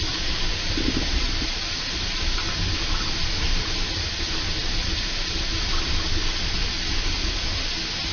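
Steady rushing fan noise from 3D printers running, with no clicks or changes.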